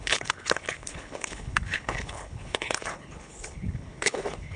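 Hard shells and legs of blue swimmer crabs clicking and cracking as they are handled and cleaned: a scatter of sharp, irregular clicks.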